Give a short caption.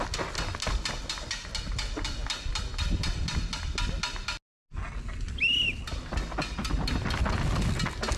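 Downhill mountain bikes passing on the race course, one in each of two short clips, with a rush that swells as each rider goes by. Constant rapid clattering runs under both clips.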